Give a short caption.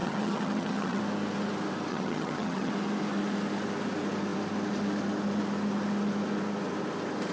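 Craftsman LT2000 riding lawn tractor engine running steadily while mowing, its 42-inch mower deck engaged.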